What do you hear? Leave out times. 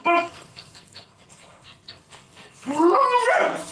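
German Shepherd barking.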